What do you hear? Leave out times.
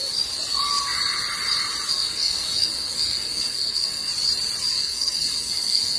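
Insects trilling in a steady, high-pitched chorus that does not let up.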